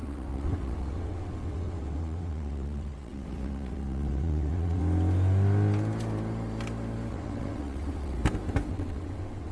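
Supercharged BMW Z4 M Roadster's straight-six running on the road through its exhaust with DMH electric cutouts fitted ahead of the mufflers. The engine note rises as the car accelerates about three seconds in, then eases off and holds steady, with a few sharp clicks about eight seconds in.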